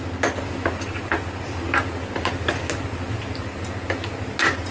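Metal spoon stirring semolina batter in a glass bowl, clicking and clinking against the glass at an uneven pace, with one louder clink about four and a half seconds in.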